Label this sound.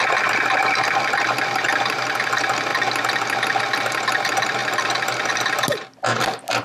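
sewing machine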